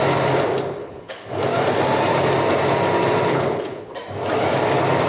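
Household electric sewing machine stitching a zipper tape onto fabric, running at a steady pace and stopping briefly twice, about a second in and again after about four seconds.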